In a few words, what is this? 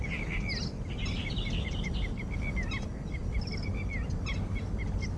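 bird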